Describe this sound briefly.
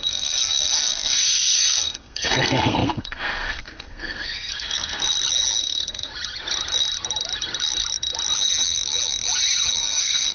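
Spinning fishing reel being cranked as the line is retrieved, its gears giving a steady fine ticking whine.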